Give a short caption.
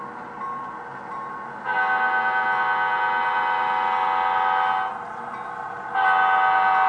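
HO scale model locomotive's DCC sound decoder sounding a multi-chime diesel horn: a brief toot, three long blasts.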